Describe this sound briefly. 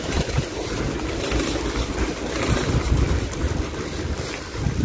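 Wind buffeting the microphone of a handheld camera outdoors, a low uneven rumble, with a few faint clicks.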